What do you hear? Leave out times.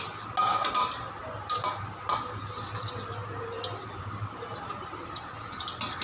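Metal kitchenware clanking: a steel ladle and colander knocking against the rim of a metal cooking pot as boiled rice is tipped in and spread.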